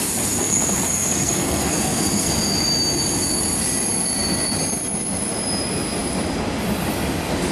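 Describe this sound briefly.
Freight train tank cars and boxcars rolling past close by: steel wheels running on the rails with a steady rumble and rail-joint clatter.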